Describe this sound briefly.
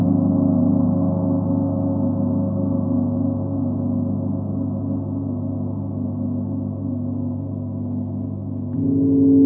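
Large Sun, Full Moon and Earth gongs played with mallets, sustaining a continuous, shimmering wash of many overlapping deep tones.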